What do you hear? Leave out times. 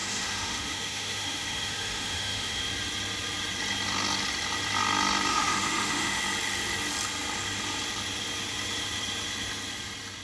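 Bench drill press running steadily, its bit boring a hole into the handle of a wooden spatula.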